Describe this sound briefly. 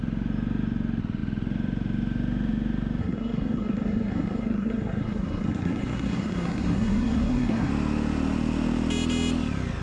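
Jawa motorcycle's single-cylinder engine running under way, with wind noise.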